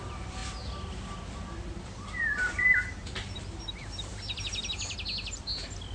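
Birds calling: a short whistled chirp about two and a half seconds in, the loudest sound, then a fast high trill about four and a half seconds in, over a low steady background hum.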